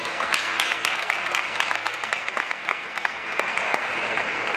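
Crowd applauding: dense, steady hand-clapping with voices mixed in.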